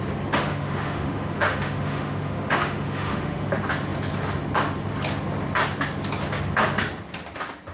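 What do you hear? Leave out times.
Indesit IDC8T3 condenser tumble dryer running, its drum turning with the load tumbling and knocking inside.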